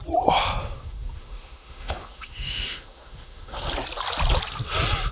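Pond water sloshing and splashing in irregular bursts around a person's legs as he wades thigh-deep, with a low wind rumble on the microphone underneath.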